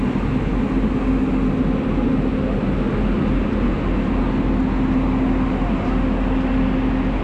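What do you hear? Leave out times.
Steady hum of an Indian Railways WAP-7 electric locomotive standing at the platform, a constant drone holding one pitch, with the general noise of the busy platform underneath.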